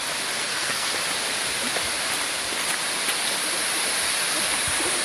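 Steady, even rush of Jaein Falls, the waterfall pouring into its basalt gorge.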